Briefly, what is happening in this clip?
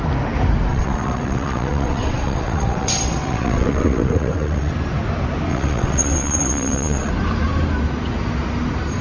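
City street traffic dominated by CNG-powered transit buses.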